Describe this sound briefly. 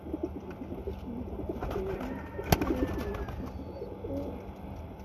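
Domestic pigeon cooing in a run of low, wavering calls.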